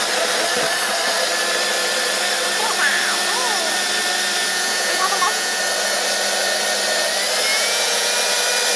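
Kenwood countertop blender running steadily, blending spinach, tomato, onion and ginger into a green purée. Its motor whine rises a little about seven seconds in.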